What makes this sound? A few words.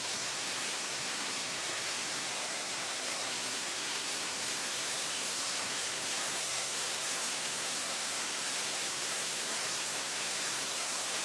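waterfall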